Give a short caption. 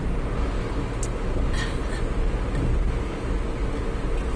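Road noise inside a moving car: a steady low rumble of engine and tyres while driving along a highway.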